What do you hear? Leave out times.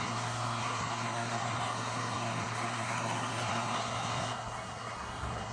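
2004 Subaru WRX STI's turbocharged flat-four idling steadily through a 3-inch stainless steel custom exhaust, with a deep, even drone and no revving.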